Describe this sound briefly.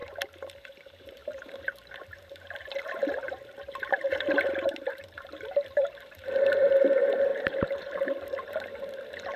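Underwater sound picked up by a submerged camera.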